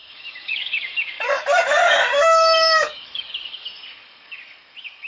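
A rooster crows once in the middle, a call that climbs and then holds a long steady note before cutting off. Small birds chirp repeatedly around it.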